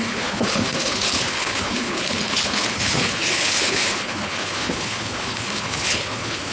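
Clear plastic packaging crinkling and rustling as it is handled, in several irregular bursts, with a few light clicks and knocks.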